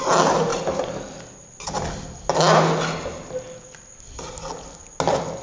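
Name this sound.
spatula stirring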